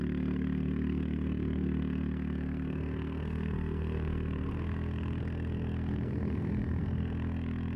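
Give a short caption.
Royal Enfield Classic 350's single-cylinder engine and exhaust running under way at cruising speed.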